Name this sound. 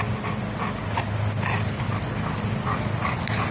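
dog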